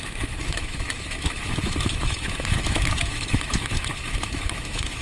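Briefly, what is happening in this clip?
Ellsworth Evolve full-suspension mountain bike rolling fast down a dirt singletrack: a steady rumble of tyres and wind on the microphone, with frequent rattles and knocks from the bike over roots and rocks.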